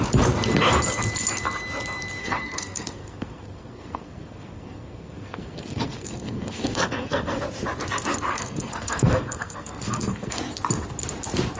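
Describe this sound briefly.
A Shih Tzu puppy and a pit bull play-wrestling on a couch: irregular scuffling and rustling of fur against the cushions and blanket, in uneven bursts.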